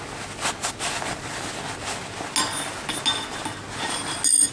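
Rag rubbing over a freshly oiled forged steel soapstone holder on an anvil face, with a few light metallic clinks as the piece knocks against the anvil; the loudest clink comes near the end.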